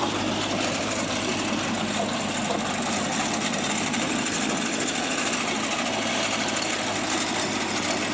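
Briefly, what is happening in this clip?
Indistinct voices talking over a steady low mechanical hum, with no clear words.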